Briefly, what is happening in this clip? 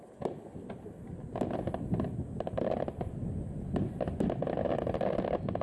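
Aerial fireworks shells going off: repeated sharp bangs of bursting shells.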